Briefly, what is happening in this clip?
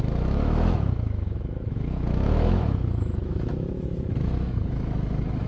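Motorcycle engine running close by as the bike pulls away from a stop and rides slowly over a rough dirt track. The engine note swells briefly a few times as the throttle is opened.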